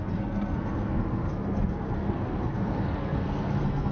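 Car cabin noise while driving at motorway speed on a wet road: a steady rumble of tyres and engine with a low hum that drops slightly in pitch near the end.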